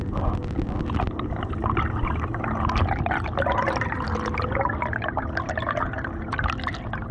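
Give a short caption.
Water rushing and bubbles gurgling past an underwater camera as a freediver swims up from the reef toward the surface.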